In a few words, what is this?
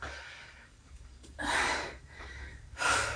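breathing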